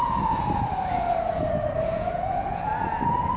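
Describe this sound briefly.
A siren wailing slowly.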